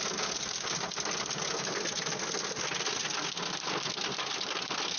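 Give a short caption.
Hail and heavy rain drumming on a car's roof and windshield, heard from inside the car: a dense, steady clatter of countless small impacts.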